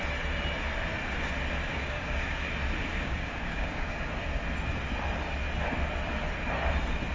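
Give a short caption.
Intercity train in motion heard from inside a passenger carriage: a steady, loud rumble of wheels on the rails and body noise, with a faint whine and a few light clicks.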